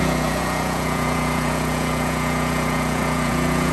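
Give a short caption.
DuroMax XP13000EH tri-fuel generator.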